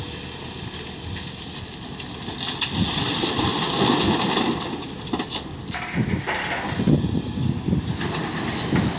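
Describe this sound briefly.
Caterpillar 320D3 excavator running under load while loading broken rock into a dump truck, with the rock crashing and rumbling into the truck's steel body in several loud bursts over the steady drone of the diesel engine and hydraulics.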